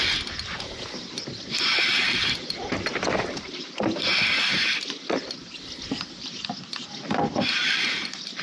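Spinning reel being cranked in short spurts of a few turns every couple of seconds, a gear whir each time, with a few sharp knocks between the spurts.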